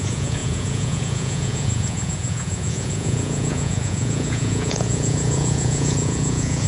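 An insect trilling high and steady in rapid, even pulses, with a single sharp click about four and a half seconds in.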